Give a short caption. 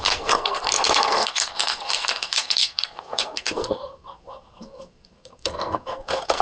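Close-miked handling of a cardboard box and its contents: bursts of scraping, rustling and tearing as the box is opened and the toy's bagged plastic pieces are moved, with many sharp clicks and ticks of plastic.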